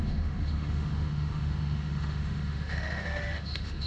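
Jawari sheep herd, with one sheep giving a single wavering bleat about three seconds in over a steady low rumble. The sound cuts off suddenly just before the end.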